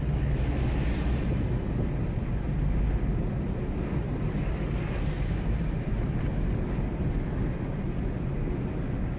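Steady road and engine noise heard inside a moving car's cabin, mostly a low rumble.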